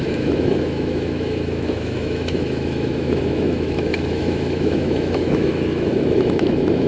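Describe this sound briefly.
Motorcycle engine running steadily as the bike is ridden along a wet road, under a steady rushing noise.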